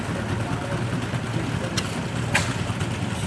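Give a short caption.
Antique stationary engine running steadily, turning a flat belt that drives a centrifugal blower fan: a continuous low, noisy rumble with a few sharp clicks.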